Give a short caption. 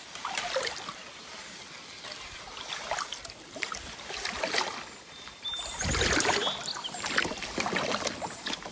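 Paddle strokes in still water beside an Old Town Pack canoe.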